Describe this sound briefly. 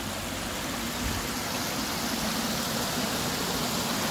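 Seawater pouring over the edge of a concrete causeway in a thin cascade and splashing onto the rocks below.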